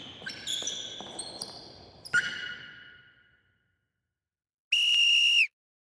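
Intro sting: a run of bright, bell-like struck notes, the last and loudest about two seconds in, ringing out and fading. After a pause comes a single steady whistle blast of under a second that cuts off suddenly.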